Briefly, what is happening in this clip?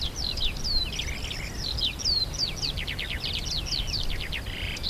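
Songbird twittering without a break: a rapid stream of high chirps and short down-slurred notes, over a faint low background rumble.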